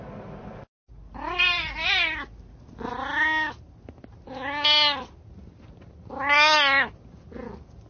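Brown tabby cat meowing repeatedly: about six meows in a row, each rising then falling in pitch. The fifth is the loudest and the last is faint.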